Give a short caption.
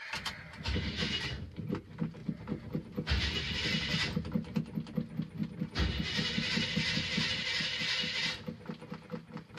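1977 GMC pickup's engine being cranked over by the starter on a cold start after standing a couple of weeks.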